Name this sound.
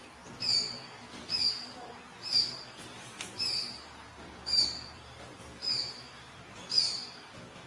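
bird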